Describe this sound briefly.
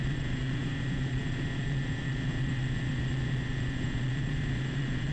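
Electric motor and propeller of a Slowstick RC plane running at a steady whine.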